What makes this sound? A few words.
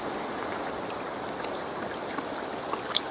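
ambient noise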